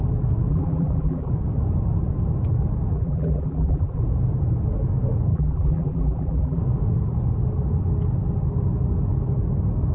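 Infiniti Q50's twin-turbo VR30 V6 and road noise while driving at an even pace: a steady low rumble with no revving.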